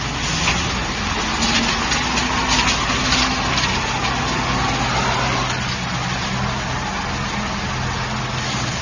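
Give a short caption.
Engine of a self-loading concrete mixer truck running steadily as the truck drives forward through mud.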